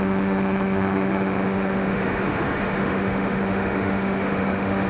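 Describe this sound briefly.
Sig Senior radio-controlled model airplane's motor and propeller running steadily at a constant pitch, heard close up from a camera mounted on the plane, over a steady rush of air.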